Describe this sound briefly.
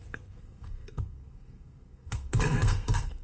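Scattered clicking of computer keys while a web page is scrolled.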